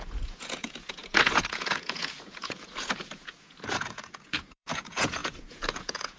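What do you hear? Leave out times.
Footsteps crunching over loose lava rock rubble, with irregular clinks and clatters of rock fragments shifting and knocking together underfoot.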